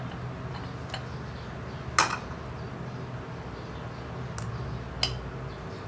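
A handful of sharp clicks and taps of kitchen utensils against a dish while boiled eggplant is peeled, the loudest about two seconds in, over a low steady hum.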